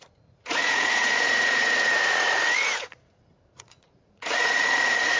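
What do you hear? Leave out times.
Milwaukee M18 Fuel Super Sawzall brushless reciprocating saw cutting through a knotty 1x6 board, with the orbital action off.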